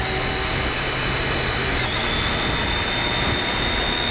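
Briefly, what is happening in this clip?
Sport motorcycle ridden at highway speed: a steady engine drone under a rushing haze of wind on the camera's microphone, with a thin steady high whine throughout.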